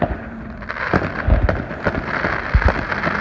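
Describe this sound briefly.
Fireworks going off: a dense run of sharp bangs and crackling.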